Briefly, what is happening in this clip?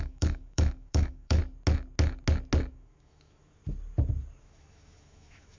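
Claw hammer knocking on a wooden block to drive the pistons into the bores of a 1967 MGB front brake caliper.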